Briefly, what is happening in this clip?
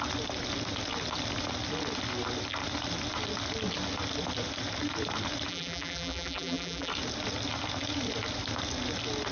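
Chicken karaage deep-frying in oil in a small aluminium mess tin: a steady sizzle with frequent crackles and pops.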